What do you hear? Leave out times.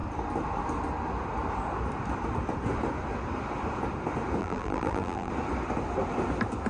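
Odakyu 1000-series electric commuter train running at speed, heard from inside the driver's cab: a steady rumble of wheels and running gear.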